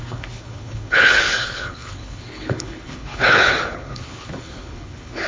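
A man breathing out heavily twice, about two seconds apart, winded after a set of pull-ups, with a faint knock between the breaths.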